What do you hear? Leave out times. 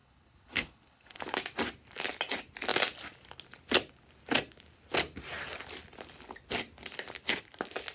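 Hands squeezing and stretching a large mass of glossy slime, making irregular sharp pops and crackles as trapped air bursts.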